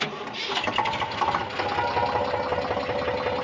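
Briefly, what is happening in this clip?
Eicher 485 HD tractor's three-cylinder diesel engine starting.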